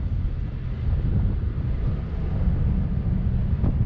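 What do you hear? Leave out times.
Wind buffeting the microphone over the steady low rumble of a Mazda CX-9 driving across soft sand.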